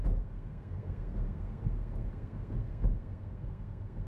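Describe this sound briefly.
Road noise inside a moving car.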